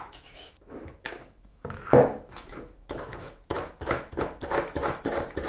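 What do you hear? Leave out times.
Kitchen knife cutting bell pepper and other vegetables on a plastic cutting mat.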